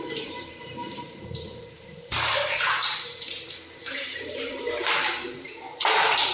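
Water splashing and sloshing as a long water-filled balloon is dragged across a wet tiled floor, with two louder splashy rushes, one about two seconds in and one about six seconds in.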